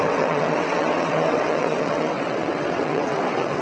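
Winged dirt-track sprint cars' V8 engines running hard at racing speed as the field races, a steady, dense engine noise with no single car passing out of it.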